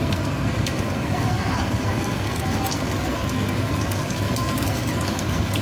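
Spring roll frying in hot oil in a pan: a steady sizzle with many small crackling pops that grow busier toward the end, over a steady low hum.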